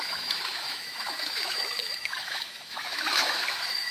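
Shallow pond water sloshing and splashing as two people wade through it, dragging a fine mosquito net, with a louder splash about three seconds in.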